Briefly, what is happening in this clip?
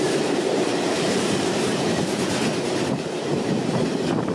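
Freight train of loaded log wagons, hauled by DB Class 145 electric locomotives, passing at speed.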